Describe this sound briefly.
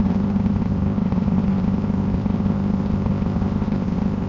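Motorboat engine running steadily under way.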